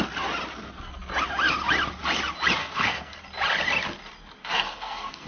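Arrma Kraton RC truck's brushless electric motor and gear drivetrain whining in short bursts as it is throttled up a mossy slope, the pitch rising and falling with each burst of throttle.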